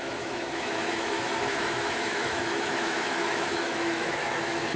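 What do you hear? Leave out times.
Handheld hair dryer switched on and blowing hot air into a plastic bag tied over the hair.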